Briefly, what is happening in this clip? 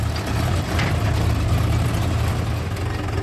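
Swaraj 843 XM tractor's diesel engine running steadily while driving, heard from the driver's seat as a strong, even low hum.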